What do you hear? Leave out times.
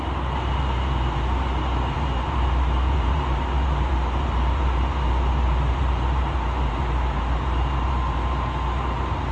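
Running noise heard inside the cabin of a Tokyo Metro 15000 series electric train.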